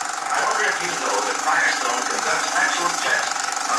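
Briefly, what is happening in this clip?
Worn optical film soundtrack played on a running film projector: indistinct, muffled voices under a constant hiss and steady hum, with the projector's mechanical chatter.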